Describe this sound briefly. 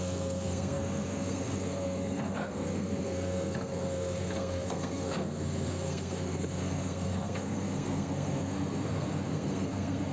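Huina 1594 RC excavator working in sand: a steady mechanical drone with a constant whine, broken now and then by sharp clicks and knocks.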